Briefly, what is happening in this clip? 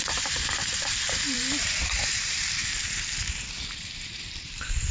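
Sausage, meat and vegetables sizzling in a pot on a camping stove, stirred with a plastic spatula that scrapes and clicks against the pot.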